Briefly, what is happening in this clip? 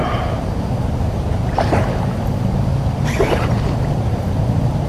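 River water lapping and splashing, with several short splashes over a low steady rumble.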